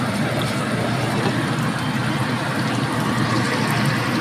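Chili sauce simmering in a wok with a steady bubbling sizzle as the added water cooks down on low heat. It breaks off abruptly near the end.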